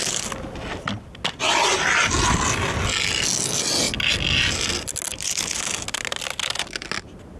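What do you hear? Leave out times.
Razor blade scraping and cutting through skateboard grip tape.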